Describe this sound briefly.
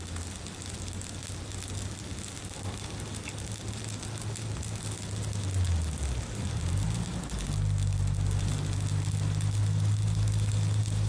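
Shrimp pilaf frying in butter on an electric hot plate, left untouched, sizzling with a steady patter of small crackles and pops.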